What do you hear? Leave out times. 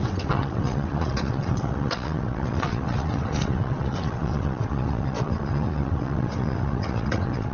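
Chipsi mayai frying in a pan on a gas stove.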